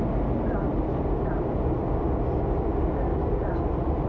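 Lisbon Metro train running, a loud, steady rumble heard from inside the carriage.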